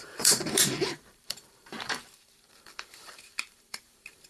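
Plastic clicks and knocks from a 3D-printed adapter ring being pushed into the hub of a plastic filament spool and the spool being handled: two sharp clicks in the first second, then a soft rustle and a few faint ticks.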